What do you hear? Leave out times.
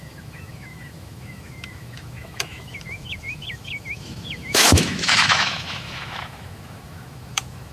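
Suppressed LWRC REPR .308 rifle with a SIG SRD 7.62 titanium suppressor firing supersonic ammunition.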